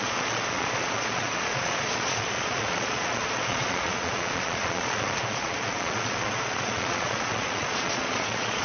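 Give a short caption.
Heavy tropical rain falling steadily, with streams of runoff pouring off a roof edge and splashing below.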